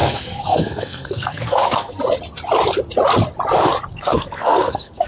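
Footsteps wading through street floodwater: a splash and slosh with each stride, about two to three a second, uneven in strength.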